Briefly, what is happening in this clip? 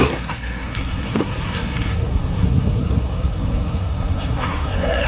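Clicks and knocks of an RV's exterior compartment latch and hookup fittings being handled, over a steady low rumble.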